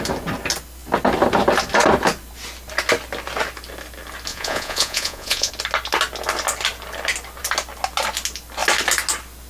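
Thin clear plastic packaging insert crinkling and clicking as it is handled, in uneven spurts, loudest about one and a half seconds in and near the end.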